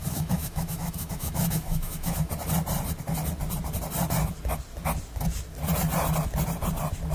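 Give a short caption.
Colored pencil scratching on paper in rapid back-and-forth coloring strokes, faint and continuous.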